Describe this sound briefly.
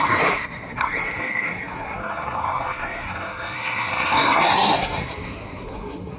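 RC truggy's Castle 3800 brushless electric motor whining, its pitch rising and falling with the throttle, and tires crunching and spraying gravel.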